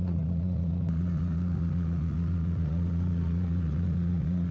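Steady low mechanical drone of a running motor, with a crowd chatting around it. A click about a second in brings in a higher whir on top.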